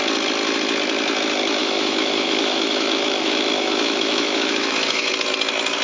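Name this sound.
chainsaw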